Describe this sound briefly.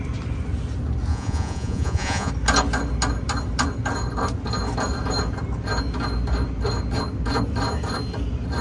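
A socket wrench ratcheting.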